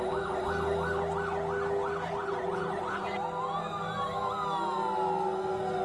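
Emergency vehicle sirens: a fast yelp, about three rising-and-falling sweeps a second, gives way about three seconds in to slower wailing sweeps with a long downward glide, over a steady low hum.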